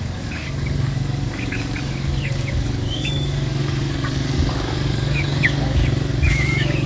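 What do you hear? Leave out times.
A flock of free-ranging chickens foraging, with a busy stream of short high chirps and peeps throughout over a steady low rumble.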